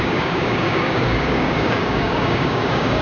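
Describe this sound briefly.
Metro-North electric multiple-unit commuter train passing close by: a steady, loud rush of steel wheels on rail and running gear.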